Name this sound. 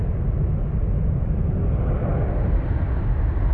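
jet airliner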